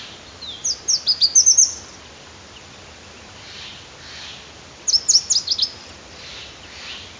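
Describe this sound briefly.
Red warbler singing.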